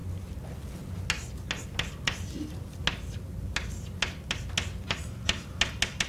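Chalk writing on a blackboard: irregular sharp taps and short scrapes as each stroke lands, coming faster near the end, over a steady low room hum.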